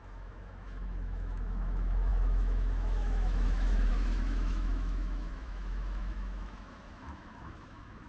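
A motor vehicle driving past, growing louder to a peak midway and then fading away, with a low engine rumble and tyre noise.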